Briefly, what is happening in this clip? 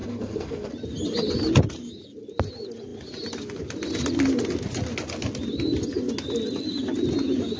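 A flock of domestic pigeons cooing continuously, many birds at once, with scattered high chirps over the top.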